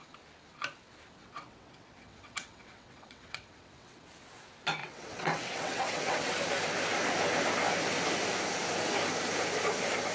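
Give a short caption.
Irregular small clicks and knocks of a hand tool prying the beading off a cabinet door.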